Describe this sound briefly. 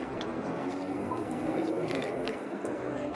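Several people talking in the background, no words clear.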